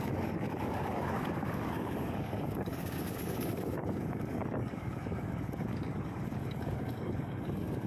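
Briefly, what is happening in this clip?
Motorcycle riding at road speed: its engine running steadily under heavy wind rushing over the microphone.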